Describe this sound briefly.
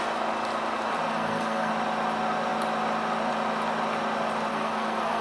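Stepper motors of a homemade CNC plasma table humming steadily as the gantry runs a tool path.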